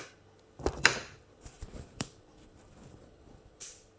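Handling noise from a hand adjusting a camera set low on a counter: a few light knocks, the sharpest about a second in and another a second later, and a brief rustle near the end.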